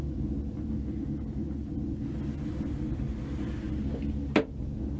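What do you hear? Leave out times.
Steady low rumble inside a moving gondola cabin as it rides the haul cable.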